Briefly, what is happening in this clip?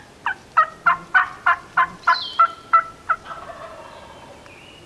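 Turkey yelping.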